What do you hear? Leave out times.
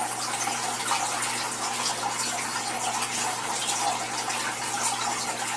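Aquarium water circulating at the surface: a steady trickling, splashing wash with small scattered drips, over a faint low electrical hum.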